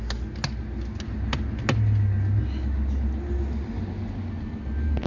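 About five sharp clicks and knocks as a rubber bypass hose is handled and fitted to the engine's air intake, the loudest about one and a half seconds in, over a steady low rumble.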